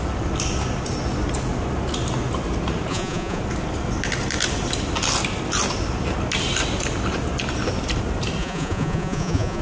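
Close-up eating sounds: a cluster of short, crisp crunches and mouth clicks about halfway through, a few more a little later, over a quiet room background.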